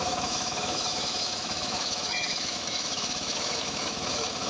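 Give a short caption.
Engine-driven large circular saw blade of a homemade sliding-table sawmill running and ripping a trembesi (rain tree) beam along its length.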